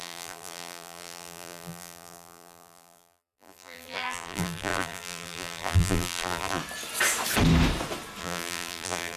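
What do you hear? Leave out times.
Glass wine bottles knocking together as they are laid into a damp clay and wood-chip mix, with wet handling noise and scattered knocks and thuds.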